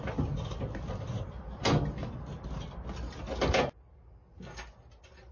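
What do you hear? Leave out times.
Hand pop-rivet tool squeezed to set a 3/16-inch pop rivet in aluminum angle.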